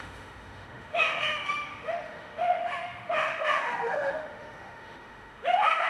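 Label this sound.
animal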